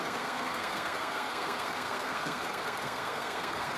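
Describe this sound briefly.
HO-scale model train rolling past on the layout track: a steady rattling run of metal wheels on rail.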